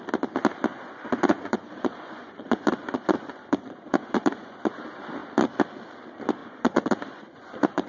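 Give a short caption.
Aerial fireworks display in a dense barrage.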